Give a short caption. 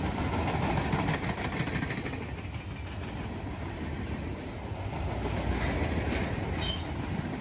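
Mixed freight train rolling past.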